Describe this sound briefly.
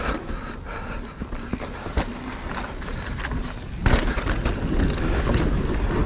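Mountain bike rolling along dirt singletrack: steady tyre noise with the bike rattling over bumps, and sharp knocks scattered throughout.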